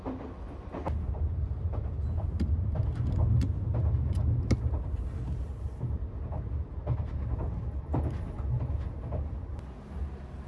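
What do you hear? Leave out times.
Kintetsu "Blue Symphony" limited express electric train heard from inside the passenger car: a low running rumble with scattered clicks and knocks from the wheels and carriage.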